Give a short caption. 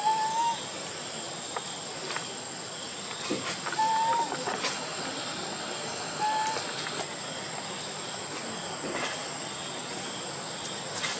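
Outdoor ambience: a steady high insect drone.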